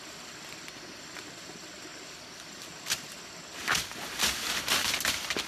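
A bundle of leafy branches swung hard at a wasp nest in a tree stump: a single swish about three seconds in, two loud strikes a second later, then a quick flurry of swishing, thrashing blows.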